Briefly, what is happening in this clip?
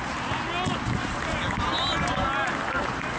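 Players shouting and calling to each other across an outdoor football pitch, the words not clear, over steady outdoor noise. A few sharp thumps of the ball being kicked stand out.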